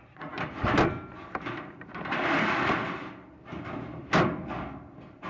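Inspection camera head and its rod knocking and scraping against the inside of a prefab fireplace's metal chimney flue as it is worked down the pipe: two sharp knocks about three and a half seconds apart, with a longer scrape between them.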